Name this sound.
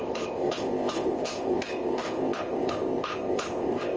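hammer and anvil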